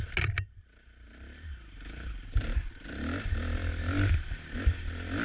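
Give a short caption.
KTM 350 EXC-F enduro motorcycle's single-cylinder four-stroke engine being ridden hard on a rough forest trail, revving up and down with the throttle. Knocks and rattles come from the bike over roots and bumps.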